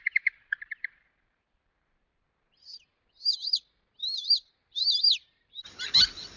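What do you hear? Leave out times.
Bird calls in several short spells.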